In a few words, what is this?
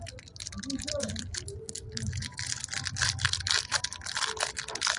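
candy wrapper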